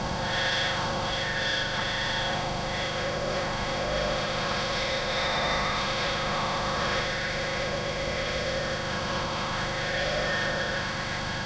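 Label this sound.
model airplane engine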